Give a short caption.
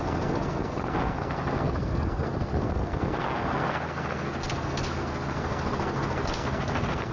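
Helicopter's rotor and engine droning steadily, heard from inside the cabin with the door open, with rushing wind noise and scattered short clicks.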